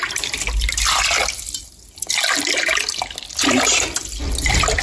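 Water poured from a drinking glass into a stainless steel pot of sugar, splashing in separate pours of about a second each, as four glasses of water are added to the sugar to make syrup.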